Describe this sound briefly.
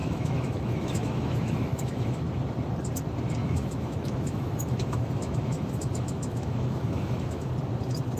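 Steady low drone of a lorry's engine and tyre noise heard inside the cab while cruising at motorway speed, with frequent small clicks scattered through it.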